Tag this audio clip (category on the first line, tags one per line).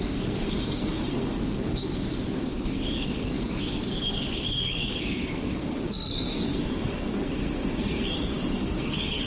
Soundscapes > Nature
natural-soundscape
phenological-recording
soundscape
artistic-intervention
raspberry-pi
alice-holt-forest
field-recording
sound-installation
nature
Dendrophone
data-to-sound
modified-soundscape
weather-data